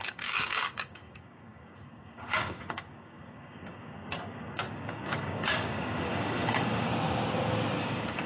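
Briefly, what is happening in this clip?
Hand tools clinking and knocking against metal parts in scattered single strikes.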